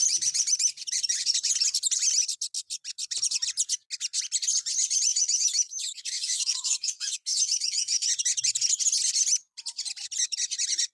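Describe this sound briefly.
Olive-backed sunbirds singing.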